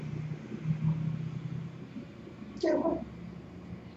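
A single short, high-pitched vocal call about three seconds in, meow-like in character.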